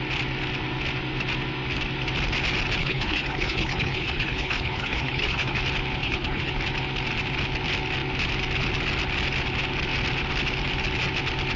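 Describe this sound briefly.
Johnson 150 outboard motor running at speed, with the rush of the wake and spray.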